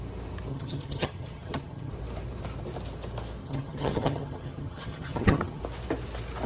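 A cardboard retail box being opened and a tool in a clear plastic bag pulled out of it: scattered rustling, crinkling and light knocks, the sharpest about five seconds in, over a steady low hum.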